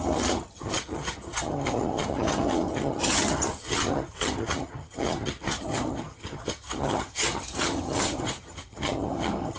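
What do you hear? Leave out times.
Close-miked crunching and chewing of soft, fluffy freezer frost: a quick run of sharp crunches, with stretches of denser, continuous chewing.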